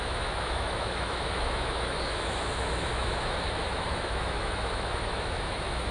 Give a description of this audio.
the waves, Binaural recordings, Sony PCM D100+ Soundman OKM II